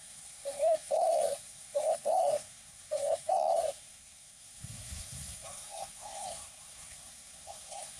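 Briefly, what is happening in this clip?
Spotted dove (terkukur) cooing in repeated short phrases of low, rolling coos.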